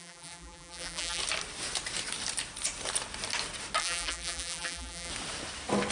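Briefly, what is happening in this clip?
Paper leaflets and packaging rustling and crinkling in a person's hands as a new phone's box contents are handled.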